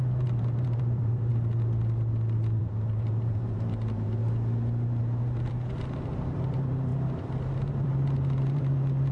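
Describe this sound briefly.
2010 Mazda 3 with a Corksport Dual exhaust and short ram intake, driven at a steady cruise and heard from inside the cabin. The exhaust gives a steady low note.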